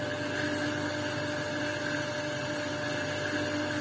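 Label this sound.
polishing machine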